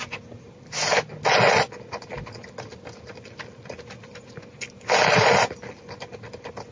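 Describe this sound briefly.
A person eating close to the microphone with chopsticks: chewing on cup jjajang ramen noodles, fried egg and pan-fried dumplings, with a few loud slurps and chopstick clicks. A faint steady hum runs underneath.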